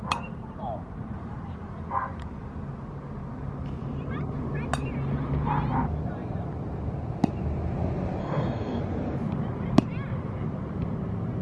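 A baseball bat hitting balls off a batting tee: five sharp cracks, evenly spaced about two and a half seconds apart, over a steady low rumble.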